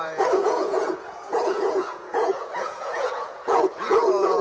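Kennel dogs barking repeatedly, about two barks a second, with a high falling whine near the end.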